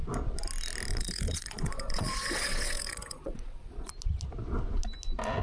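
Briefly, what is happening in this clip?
Spinning reel being cranked in uneven spurts, its drag clicking, while a hooked northern pike pulls against the bent rod.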